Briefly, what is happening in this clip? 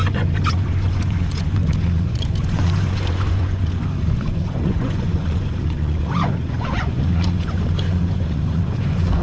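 Yamaha jet ski's engine idling with a steady low hum, with water splashing and slapping around the hull now and then and wind on the microphone.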